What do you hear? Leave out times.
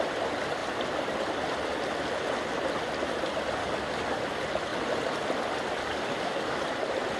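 River water rushing steadily over rocks and shallow rapids, an even, unbroken stream sound.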